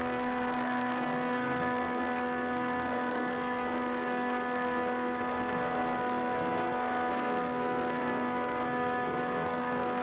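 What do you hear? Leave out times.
Motor and propeller of an FPV model aircraft, heard from onboard, running at a steady pitch with a rush of air noise.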